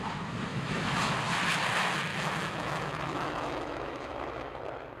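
Panavia Tornado IDS's twin RB199 turbofan engines at takeoff power as the jet rolls down the runway and lifts off. A loud jet roar peaks about two seconds in, then fades as the aircraft pulls away.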